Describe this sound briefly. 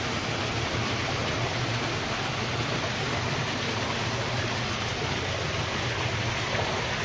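Water pouring down the inside walls of a lake-drain intake structure and splashing into the pool at its base: a steady, even rushing splash.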